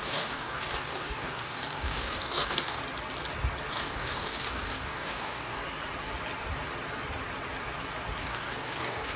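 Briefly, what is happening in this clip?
Rustling and crinkling as clothes and their packaging are handled, with scattered small crackles and clicks.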